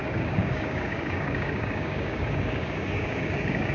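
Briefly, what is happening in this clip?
Steady engine drone.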